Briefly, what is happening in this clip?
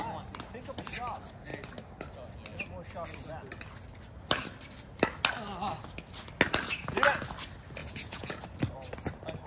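Pickleball rallies.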